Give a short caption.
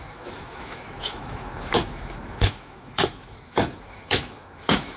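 Hatchet chopping branches off the trunk of a cut Nordmann fir.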